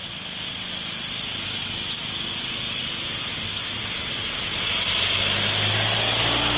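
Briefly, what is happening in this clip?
Northern cardinals giving short, sharp, high chip calls, about ten scattered irregularly: alarm chips at a cat outdoors.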